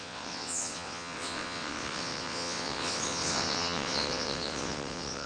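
Small birds chirping, many quick high notes in a busy run, over a steady background hiss.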